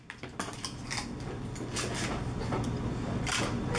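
Light metallic clinks and taps from a metal muffin tin as paper cupcake liners are set into its cups. There are several separate taps, and the loudest comes about three and a half seconds in.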